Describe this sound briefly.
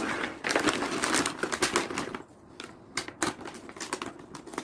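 Plastic cat litter bags crinkling and rustling in irregular bursts as they are handled and shifted on a table.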